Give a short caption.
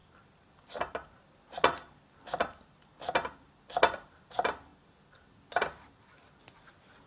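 Kitchen knife slicing chillies on a thick round wooden chopping block.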